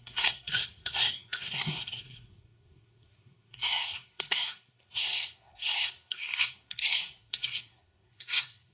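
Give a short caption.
Rhythmic scraping of a kitchen utensil on a hard surface.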